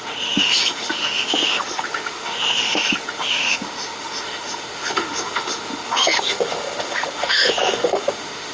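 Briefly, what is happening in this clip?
Pineapple conures, a colour form of the green-cheeked conure, calling while mating: short, high notes repeated in small clusters, with scattered sharp clicks in between.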